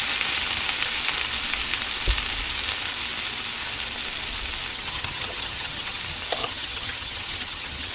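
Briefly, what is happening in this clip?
Buttered bread frying on the hot flat-top of a Blackstone 17-inch griddle: a steady sizzle that eases slowly.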